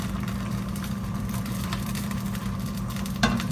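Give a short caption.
Risotto simmering and crackling in a pot just after a ladle of hot broth goes in, over a low steady hum.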